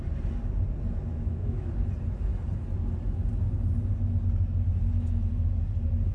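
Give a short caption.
Road traffic.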